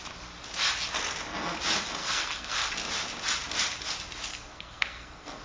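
Trigger spray bottle squirting slip solution in a quick series of short hissing sprays, about two or three a second, wetting the underside of paint protection film lifted off a headlight so it can be slid into place. A single click follows near the end.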